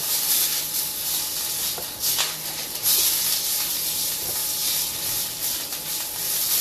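Beef fillet sizzling as it sears in a thin layer of hot olive oil in a pan over lively heat, a steady hiss with a few light clicks about two to three seconds in as the meat is shifted to keep it from sticking.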